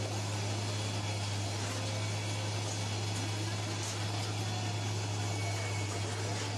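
Diesel engine of a rail track-laying machine running steadily, a constant low drone over broad machinery noise.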